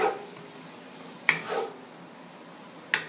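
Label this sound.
stirring spoon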